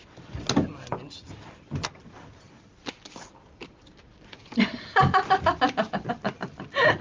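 A few light knocks and clicks in a quiet room, then people's voices talking from about five seconds in.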